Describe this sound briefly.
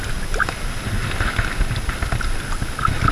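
Water splashing and sloshing as a hooked smallmouth bass is landed by hand in shallow water. There are louder splashes several times.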